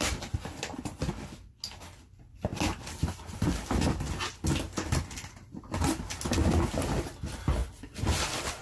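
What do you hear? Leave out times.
A cardboard shipping box and shoe box being opened and handled.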